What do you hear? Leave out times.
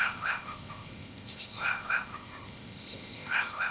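Scissors snipping through a white disposable clamshell lunch box along its hinge.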